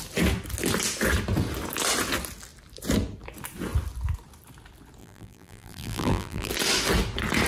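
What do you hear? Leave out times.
Hands squishing, poking and stretching a large blob of glossy slime, making wet, sticky crackling and popping.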